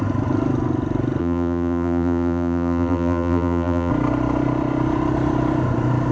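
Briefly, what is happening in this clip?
Yamaha XT250's single-cylinder engine running steadily while riding a dirt road, heard from the bike itself, its note wavering slightly with the throttle.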